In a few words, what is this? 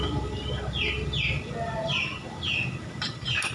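bird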